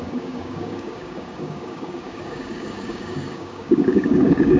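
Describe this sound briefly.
Scuba diver breathing through a regulator underwater.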